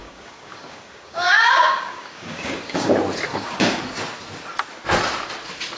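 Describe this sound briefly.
A girl screaming in fright.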